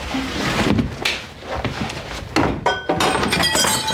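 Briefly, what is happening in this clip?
Scuffle of a staged struggle: repeated thuds and bumps of bodies against the wall and furniture.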